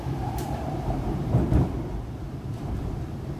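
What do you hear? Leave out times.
Interior of an MTR East Rail line R-Train electric multiple unit running at speed: a steady rumble of wheels on rail.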